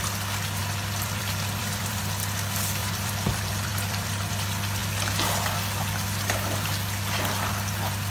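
Curry simmering in a frying pan on a gas hob, under a steady low hum and hiss. There is a single sharp click about three and a half seconds in, and in the second half a spatula stirs and scrapes through the sauce.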